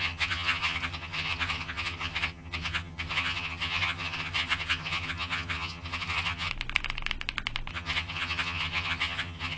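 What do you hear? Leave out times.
Typing on a plateless Studio Kestra Nue 60% mechanical keyboard with lubed Cthulhu linear switches and PBT keycaps. It starts as a few short runs of rapid keystrokes with brief pauses between them.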